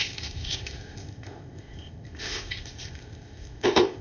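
A raw egg cracked open over a stainless steel bowl of shredded vegetables: a few sharp cracks and clicks of shell, with a louder knock about three and a half seconds in.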